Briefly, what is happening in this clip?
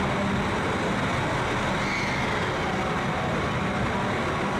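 KiHa 261 series diesel train's engines running as it rolls into the platform and slows to a stop, a steady loud din.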